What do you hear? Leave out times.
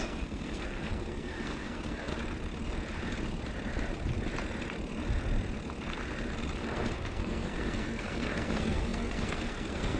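Scott Spark 950 mountain bike on Maxxis Dissector tyres rolling over a dirt singletrack: a steady low rumble of tyres on dirt and air rushing past, with occasional clicks and rattles from the bike over bumps.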